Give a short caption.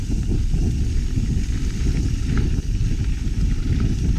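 Mountain bike being ridden along a dirt trail, heard through a bike- or helmet-mounted GoPro: a steady heavy rumble of wind and trail noise on the microphone, with scattered sharp clicks and rattles from the bike.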